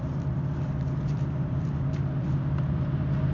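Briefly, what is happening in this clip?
A heavy engine's low rumble with a thin steady whine above it, growing steadily louder, with a few faint ticks.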